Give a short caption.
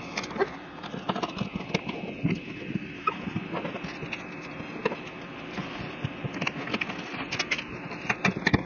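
Tape being handled and pressed down to seal the gaps around a table saw's dust hood: scattered clicks and crinkles.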